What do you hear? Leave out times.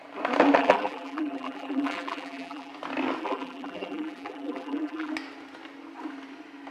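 Slow juicer's motor running with a steady low hum as produce is pressed down its feed chute. Clinks and clatters of bowls and a spoon come over it.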